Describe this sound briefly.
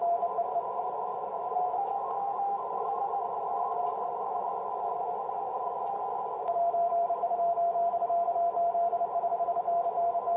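Morse code (CW) signal from the DXpedition station 3B9FR on the 6-metre band, heard through a Yaesu FT-736 receiver tuned to 50.105 MHz: a keyed tone of steady pitch over band hiss.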